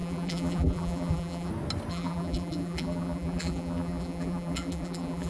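A metal spoon clinking lightly against a plate and a cooking pot several times as pieces of fish are spooned into a pot of sauce, with one dull thump about half a second in. A faint steady hum runs underneath.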